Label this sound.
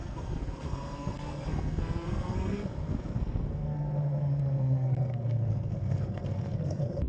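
kart engine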